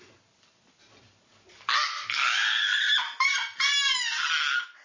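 A woman's high-pitched disgusted squealing and whining in three strained bursts, starting about two seconds in: her reaction to the foul taste of a Bean Boozled jelly bean.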